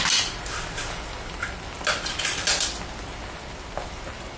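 A few short, light clicks and taps of kitchen utensils, one near the start and a cluster of three about two to three seconds in, over a quiet background.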